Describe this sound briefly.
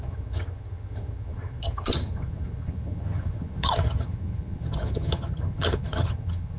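Small clicks and taps of glass ink bottles and metal screw caps being handled on a tabletop.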